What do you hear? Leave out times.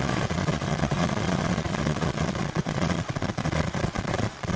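Kerala temple-festival fireworks (vedikettu) salvo.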